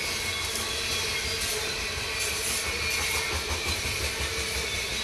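Loaded coal hopper cars of a freight train rolling past: a steady rumble of steel wheels on the rails, with thin, steady squealing tones from the wheels running through it.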